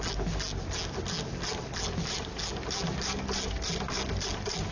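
Hand ratchet with an 18 mm socket backing a nut off, its pawl clicking in a steady run of about four quick strokes a second.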